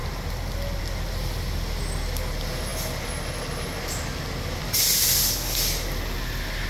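Steady low engine rumble with a loud hiss of escaping air about five seconds in, then a shorter second hiss.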